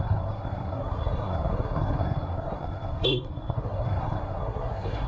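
Motorcycle engine running at low speed with a steady low pulse. A short horn toot sounds about three seconds in.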